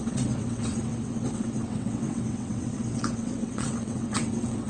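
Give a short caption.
Eating sounds up close: fingers picking up fried chicken lollipop and a bite into it, heard as about ten scattered short clicks and smacks of chewing and mouth noise over a faint steady hum.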